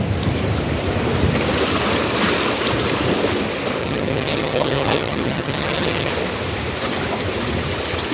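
Wind buffeting the microphone over the wash of the sea against the jetty's rocks, a steady noise with a rough low rumble.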